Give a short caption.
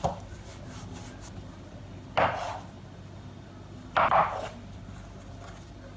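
Kitchen knife cutting a log of dough into pieces on a countertop.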